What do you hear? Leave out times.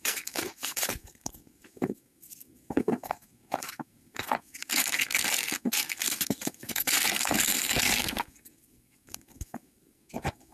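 Plastic packaging bags crinkling and rustling in bursts as kit parts are unwrapped and handled.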